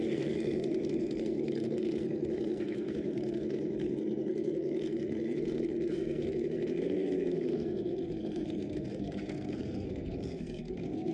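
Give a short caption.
Traxxas TRX-4 Defender RC rock crawler running, with a steady engine-like drone that dips and rises in pitch with the throttle.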